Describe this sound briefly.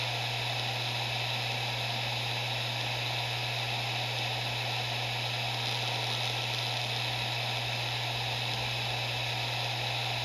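Maxtor MaXLine Plus II 250 GB 7200 rpm hard drive spinning at speed: a steady low hum under an even whirring hiss.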